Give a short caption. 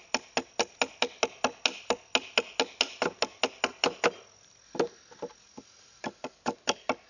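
Hand tool chopping a split piece of sassafras held upright on a bench: a few scattered knocks.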